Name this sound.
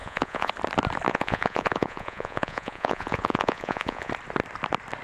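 rain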